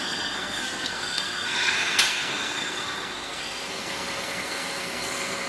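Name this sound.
factory machinery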